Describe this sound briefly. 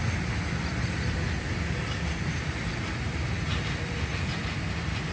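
Long freight train of covered box wagons rolling past, a steady rumble of wheels on the rails.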